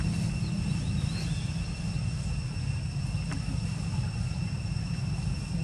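Outdoor ambience: a steady low rumble with two thin, steady high insect tones above it, and a faint click about three and a half seconds in.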